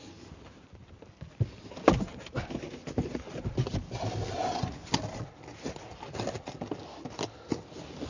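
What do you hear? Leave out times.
Cardboard packaging being handled and pulled off inside a car's cabin: irregular rustling and scraping with several sharp knocks and thumps.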